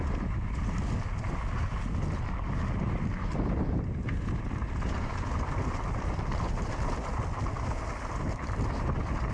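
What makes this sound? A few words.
wind noise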